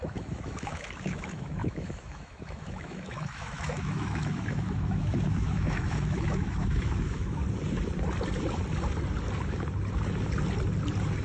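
Wind buffeting the microphone, with small waves splashing against a kayak's plastic hull. The wind noise grows stronger about three seconds in and stays up.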